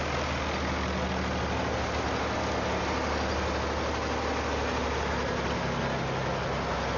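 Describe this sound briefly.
Diesel engines of Ford farm tractors running at low speed as the tractors drive past one after another.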